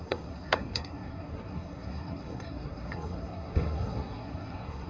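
Sharp clicks from a caulking gun and metal fittings being handled: three close together about half a second in and a duller knock around three and a half seconds in, over a steady low rumble.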